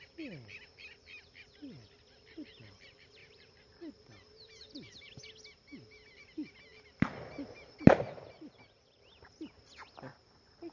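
Two shotgun shots a little under a second apart, about halfway through, the second louder. Behind them runs a steady high insect drone, with scattered bird chirps and short falling calls.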